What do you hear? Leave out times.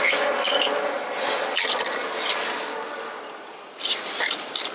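Dry kindling being handled and laid into a fire pit: repeated crackling, snapping and crunching of twigs, dead leaves and split sticks, in short bursts.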